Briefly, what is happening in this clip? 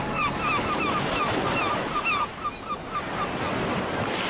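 Ocean surf breaking and washing up a beach.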